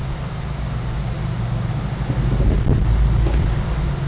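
Steady low rumble with a faint hiss, background noise picked up through a video call's microphone.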